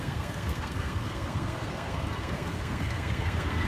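Busy night-time road traffic, a steady rumble of motorbikes and cars, with crowd voices mixed in.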